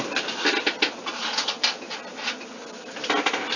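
Scattered light knocks, clicks and rustles of a person moving about and handling small plastic model-locomotive parts, with a few sharper taps just after the start, around half a second in and again about three seconds in.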